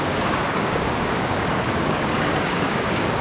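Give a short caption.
Steady rushing of a fast-flowing river over a stony bed, with a few brief sharp clicks scattered through.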